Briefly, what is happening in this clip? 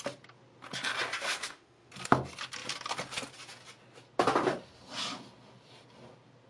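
Unpacking a chef's knife from a plastic-wrapped foam block: several bursts of rustling and scraping as hands handle the foam packaging and the knife in its plastic sheath.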